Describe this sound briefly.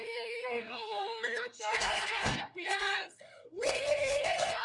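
Teenage girls singing loudly, in phrases of long held notes broken by short breaths.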